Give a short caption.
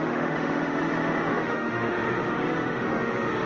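Quad bike engine running steadily under way along a dirt track, heard close up from on board the machine, its pitch rising and falling gently with the throttle.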